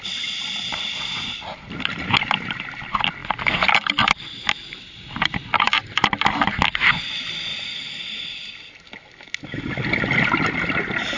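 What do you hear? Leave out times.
Scuba regulator breathing underwater.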